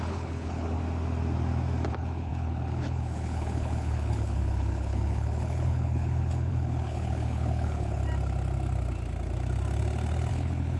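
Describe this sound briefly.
Mahindra 275 DI TU XP Plus tractor's three-cylinder diesel engine running steadily under load as it pulls a cultivator through a flooded paddy field.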